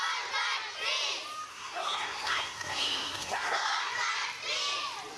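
A group of children shouting slogans together in chorus, one shout after another about a second apart.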